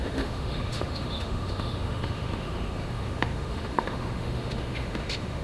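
Outdoor ambience at a tennis court: a steady low rumble, a run of short high chirps in the first half, and a few scattered sharp knocks, the loudest about four seconds in.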